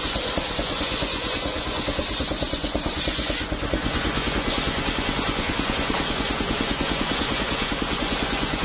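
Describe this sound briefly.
Engine of a homemade truck-mounted circular sawmill running steadily with its blade spinning.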